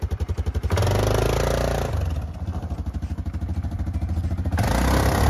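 Yamaha Grizzly 4x4 ATV's single-cylinder engine running with a fast, even low pulse, then accelerating with a rush of tyre noise on gravel about half a second in, and again near the end.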